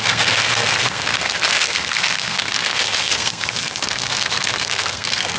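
Crumbled cornbread shaken out of a plastic bag onto grass: a dense, crackly patter of crumbs falling, mixed with the bag rustling.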